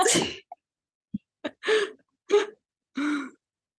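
Women laughing: a laugh trails off in the first moment, then several short breathy bursts of laughter follow one another, each cut off sharply into silence.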